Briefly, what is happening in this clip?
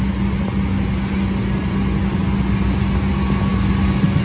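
Steady cabin hum inside a Boeing 737 on the ground: a constant low drone over an even low rumble.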